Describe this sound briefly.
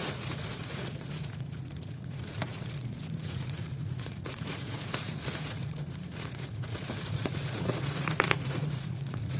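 Plastic packaging crinkling and rustling as a thin black plastic bag and air-cushion bubble wrap are handled and cut open with scissors, with irregular sharp crackles and snips. A steady low hum runs underneath.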